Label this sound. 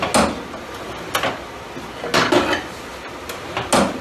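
tools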